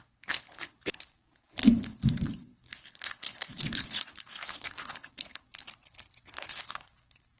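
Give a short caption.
Foil wrapper of a Pokémon trading card booster pack being torn open and crinkled by hand, in irregular crackling bursts.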